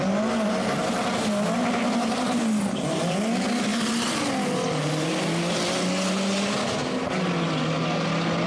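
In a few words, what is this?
race car engine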